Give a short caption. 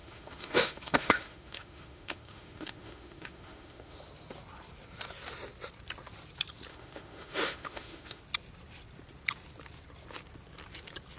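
Close-up crunching and chewing of crisp roast pig skin and meat, with crackling as the skin is cut and torn off the carcass. Irregular short crackles throughout.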